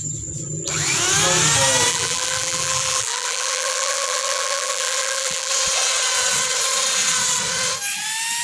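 Mini rotary grinder with a flexible shaft spinning up about half a second in with a rising whine, then running at high speed, its pitch shifting a couple of times as the speed changes.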